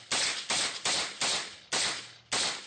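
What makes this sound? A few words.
rifle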